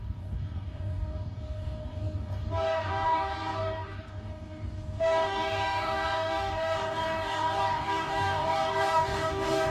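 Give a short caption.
Air horn of a loaded BNSF coal train's lead locomotive, GE AC4400CW #5697, sounding as it approaches.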